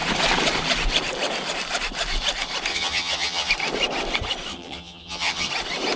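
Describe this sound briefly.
Baitcasting reel being cranked to retrieve a topwater frog, its gears giving a fast, dense ticking.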